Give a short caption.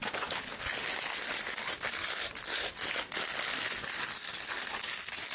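Paper packaging of a perfume sample set rustling and crinkling as it is unfolded and handled, in irregular crackles.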